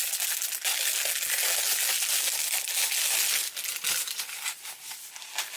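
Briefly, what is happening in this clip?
Crinkling and rustling of a thin raincoat-material foldable shopping bag and its pouch being handled, opened and shaken out.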